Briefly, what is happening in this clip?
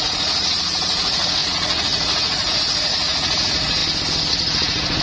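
Homemade circular saw driven by a stationary diesel engine, running steadily while the blade rips a coconut-wood log into slabs. A high whine sits over the engine's drone.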